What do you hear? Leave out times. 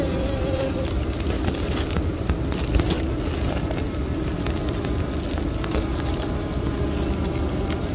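Honeybees buzzing at close range, a steady low hum with many small scattered clicks and ticks.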